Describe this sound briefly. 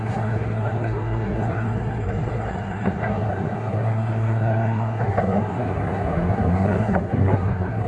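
Kintetsu 1420-series motor car Mo 1421 heard from aboard as it runs along the line. Its early Mitsubishi GTO-thyristor VVVF inverter and traction motors give a steady electric whine over the running noise. The wheels click over rail joints.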